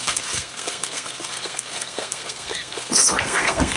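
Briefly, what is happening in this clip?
Footsteps walking over packed snow and then brick paving: an irregular run of light crunches and scuffs.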